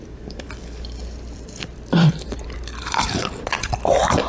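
Close-miked ASMR biting and chewing of a Cheongyang chili hot bar: a short low vocal sound about two seconds in, then snappy, wet bites and chewing with sharp clicks from about three seconds in.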